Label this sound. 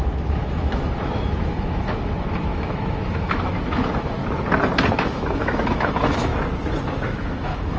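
train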